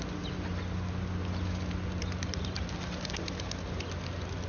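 A flock of feral pigeons cooing, with scattered sharp clicks, over a steady low hum.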